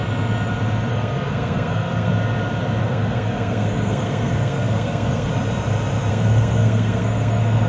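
M1A2 Abrams tank's gas-turbine engine running steadily: a constant low drone with a faint high whine over it.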